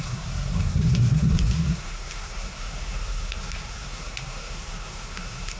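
Chevy pickup truck driving through deep snow, its engine giving a low rumble that swells about a second in and then eases off.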